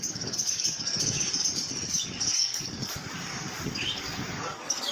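Flock of caged budgerigars chirping and chattering, with many short high chirps overlapping, over a steady low rumble.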